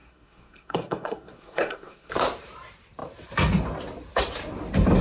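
A series of short knocks and clunks, about seven spread over a few seconds, as things are handled and set down on a kitchen worktop, with a couple of heavier thuds near the end.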